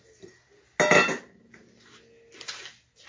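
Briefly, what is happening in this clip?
Dishes and utensils being handled on a kitchen counter: scattered clinks and knocks.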